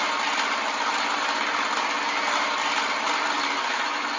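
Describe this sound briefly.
GT Power engine sound box in an electric RC Corsair model, playing a simulated aircraft piston engine at a steady idle through its small speaker.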